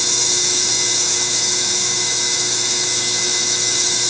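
YX2000A ultrasonic cleaning bath running, a steady high hiss with a low hum under it from the cavitating soapy water, mid-cycle as dirt lifts off the parts.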